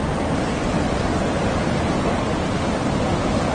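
Fast, turbulent river rapids rushing, a steady even noise with no breaks.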